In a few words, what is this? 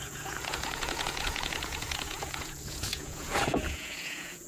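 trolling motor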